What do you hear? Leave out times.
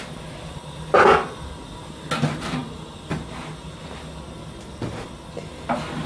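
About five separate metal knocks and clatters of cookware being handled on a stovetop gas tandoor.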